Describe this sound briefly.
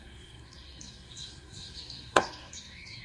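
Birds chirping, with about a dozen sharp wooden knocks, several in quick pairs, as small craft-stick parts of a model house are set in place.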